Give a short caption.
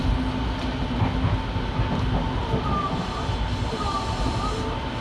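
Electric commuter train running, heard from inside the driver's cab.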